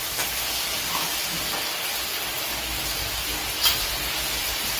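Pork sizzling steadily on an electric grill plate, with a few faint pops and crackles, the clearest about four seconds in.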